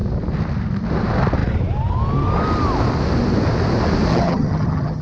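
Wind rushing over an action camera's microphone in flight under a tandem paraglider: a steady low buffeting rumble that grows hissier through the middle. About two seconds in, a brief thin tone rises and falls.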